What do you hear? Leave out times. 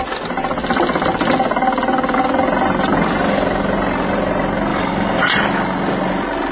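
Homemade transistor-switched pulse motor running, its large rotor disc spinning past a ring of coils: a steady humming whir with a few sharp clicks.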